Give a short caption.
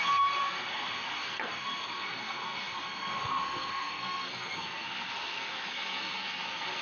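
Large band-saw mill running and sawing bengkirai hardwood, a steady high-pitched noise, with the log carriage rolling on its rails.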